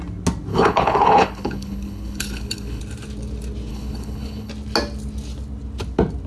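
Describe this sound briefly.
Plastic Magic Bullet blender cup handled over a ceramic bowl.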